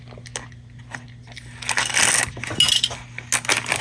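Loose beads clicking and clinking together as they are handled, with a bag rustling. It starts about halfway through, with one sharp click a little before the three-second mark.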